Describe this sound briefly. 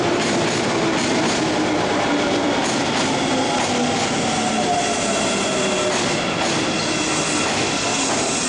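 Osaka Metro 21 series electric train, with refurbished traction equipment, pulling into a station and braking. Its wheels bang loudly over fishplated rail joints in a long run of sharp clacks, and a whine from the traction motors falls steadily in pitch as it slows.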